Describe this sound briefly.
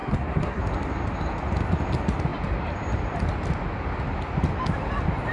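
Distant, indistinct voices of players and spectators calling out across a soccer field, over a steady low rumble.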